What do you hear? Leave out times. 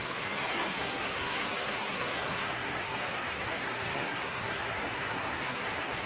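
River water rushing steadily, a loud even rush with no breaks.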